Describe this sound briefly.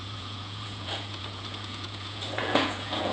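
Plastic wheels of a child's ride-on toy rolling over a wooden floor.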